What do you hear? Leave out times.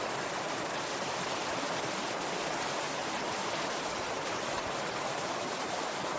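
Steady rushing of a mountain stream flowing over rocks and shallow riffles.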